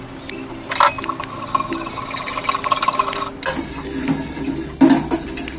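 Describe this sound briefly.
A wire whisk beating egg in a stainless steel bowl: rapid clinking of the wires against the metal and sloshing of the liquid egg.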